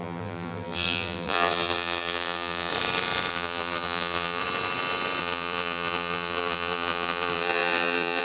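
AC TIG welding arc on 2.5 mm aluminium plate, at 100 A and 90 Hz AC frequency: a short hiss about a second in, then the arc strikes sharply and buzzes steadily for the rest of the time.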